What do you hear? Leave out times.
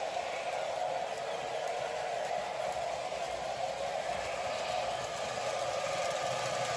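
Model train under power: the MTH O-gauge Milwaukee Road Hudson locomotive's Proto-Sound 3.0 steam sound system, with the running noise of the model on the track.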